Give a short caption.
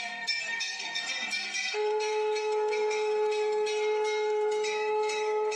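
Temple bells struck rapidly and continuously, ringing with many overlapping tones.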